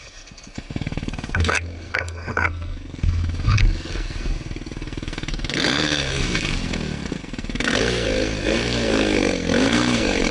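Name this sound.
dirt bike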